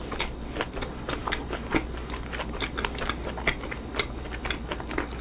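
Close-miked chewing of a strawberry mochi with red bean paste: faint, moist mouth clicks and smacks, several a second.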